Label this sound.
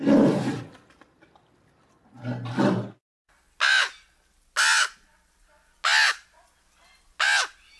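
raven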